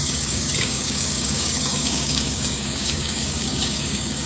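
Kitchen sink tap running steadily, the water splashing over gloved hands as they are washed under it.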